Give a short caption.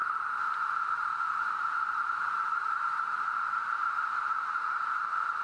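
Dense chorus of 17-year periodical cicadas (Brood XIII): a constant loud hum held at one steady pitch.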